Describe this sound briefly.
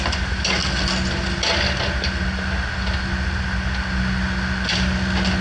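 John Deere mini excavator's diesel engine running steadily under hydraulic load while it tears apart a mobile home.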